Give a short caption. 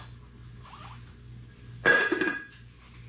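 Metal clanks and clinks of a lug wrench, lug nuts and a steel wheel being handled while a truck wheel is taken off.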